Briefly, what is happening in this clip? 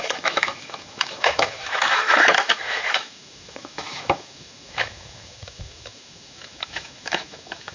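Handling and opening a small cardboard model-airplane box and its clear plastic tray: scattered clicks, crinkles and rustles.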